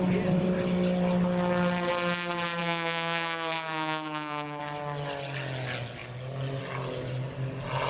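Modified Pitts Special aerobatic biplane in flight, its piston engine and propeller giving a loud, steady drone. The tone slides lower in pitch midway through, then holds.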